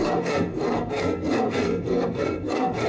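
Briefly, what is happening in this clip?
Abrasive scraping strokes, such as filing, sanding or sharpening, worked back and forth on a knife under restoration.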